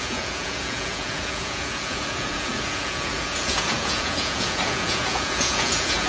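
Tissue paper rewinding machine running steadily: rollers and drive give a continuous mechanical rumble with a faint steady whine, and a few light clicks and rattles come in from about 3.5 seconds in as a finished log is moved out.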